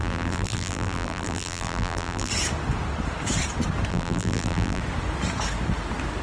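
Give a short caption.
Steady low rumble of city traffic with some wind on the microphone.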